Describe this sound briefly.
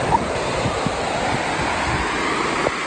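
Steady rushing of water pouring over a low waterfall into the creek, with a few brief splashes in the shallows at the bank.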